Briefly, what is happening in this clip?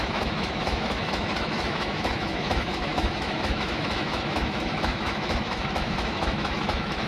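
Band sawmill running steadily without cutting: a fast low throb from the drive under a steady high whine.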